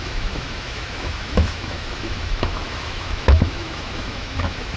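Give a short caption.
A few sharp knocks over a steady hiss.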